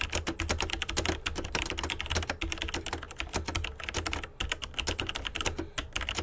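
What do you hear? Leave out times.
Fast, continuous typing on a Logitech G613 wireless mechanical keyboard with Romer-G tactile switches.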